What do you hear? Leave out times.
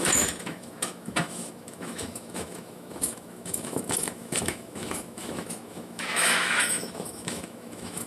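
Off-camera household movement: scattered light knocks and bumps.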